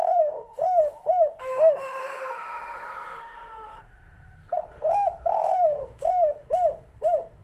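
Spotted dove cooing in two quick runs of about six short arched notes each. The second run starts about four and a half seconds in. Between the runs a hiss fades out.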